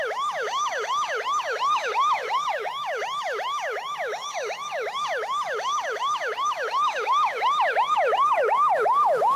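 An emergency-vehicle siren in a fast yelp, about three sweeping pitch cycles a second, growing gradually louder toward the end.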